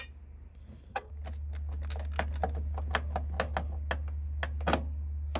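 Metal tools working a rusted, welded-on Jeep Cherokee XJ door check strap: a sharp metal knock at the start, then a quick run of light metallic clinks and knocks, a few a second. A steady low rumble sits underneath from about half a second in.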